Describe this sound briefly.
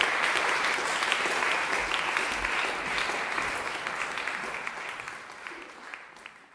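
Audience applauding: dense clapping that starts abruptly, holds steady.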